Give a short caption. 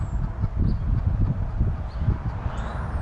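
A chicken clucking.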